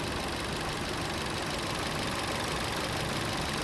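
Chevrolet Aveo's Ecotec four-cylinder petrol engine idling steadily, heard with the bonnet open.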